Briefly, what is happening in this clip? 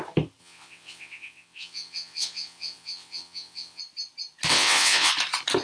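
A deck of cards being shuffled and handled by hand: scattered flicks and clicks.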